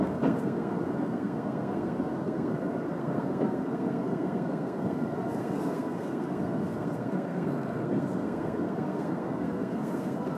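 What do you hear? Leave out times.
Limited express train running on the rails, heard from inside the carriage: a steady rumble with wheels clacking over rail joints.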